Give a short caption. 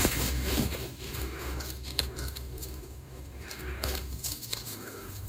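Hand rustling through moss, dry grass and needle litter on the forest floor.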